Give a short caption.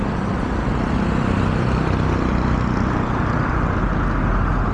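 City street traffic: a steady hum of car and engine noise.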